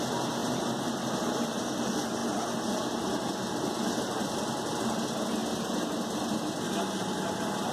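6YL120 screw oil press running steadily while pressing rapeseed, its motor and pressing screw giving an even mechanical drone.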